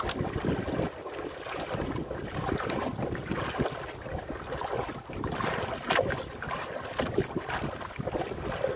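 Choppy sea waves slapping and splashing against the hull of a small wooden outrigger boat, in an uneven run of splashes, with wind buffeting the microphone.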